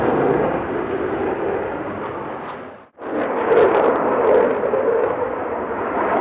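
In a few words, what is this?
jet engine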